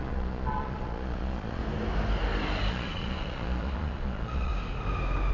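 Busy road traffic with a steady low rumble of engines and tyres. A car horn toots briefly at the start and again about half a second in, and faint high tones sound in the second half.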